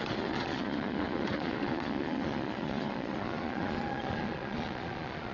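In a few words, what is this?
tram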